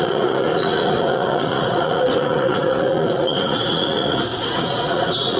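Sports-hall ambience during a warm-up, heard through a TV's speaker. There are a few scattered ball bounces, and a run of short, high squeaks in the second half. A low murmur of voices sits underneath.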